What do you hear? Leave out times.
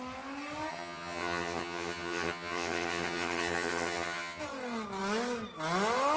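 A car engine held at high revs during a tyre-smoking burnout, its pitch wavering as the throttle is worked, over the hiss of spinning tyres.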